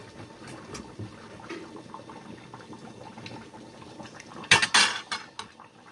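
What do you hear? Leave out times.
A metal ladle knocking and scraping against a stainless pot and bowl, about seven separate clinks spread out over the stretch, over a pot of rice porridge simmering with a steady low bubbling.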